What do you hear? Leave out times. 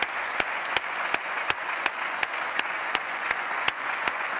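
An audience applauding.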